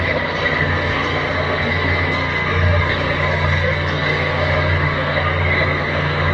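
Arc welding on a cracked main-engine exhaust valve housing: the arc crackles and sizzles steadily over a constant low machinery hum.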